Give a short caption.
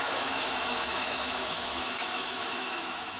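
Jeweller's rotary tool with a small abrasive wheel running at speed and grinding down the soldered loop of a metal cross to smooth the joint. The motor whines steadily, with a harsh rasp in two long stretches while the wheel bites the metal.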